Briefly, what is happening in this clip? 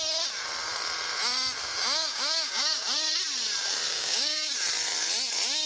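Radio-controlled monster truck's small nitro engine revving up and falling back again and again with bursts of throttle, a high buzzing two-stroke sound.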